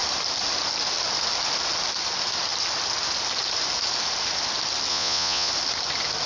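Steady, even hiss of water with a fine patter of small ticks through it.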